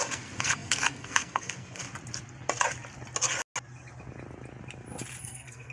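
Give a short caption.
Metal fork and spoon clinking and scraping against an aluminium mixing bowl as chopped pork with onion and mayonnaise is tossed: a quick, irregular run of clinks.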